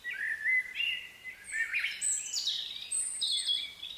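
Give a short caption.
Small songbirds singing.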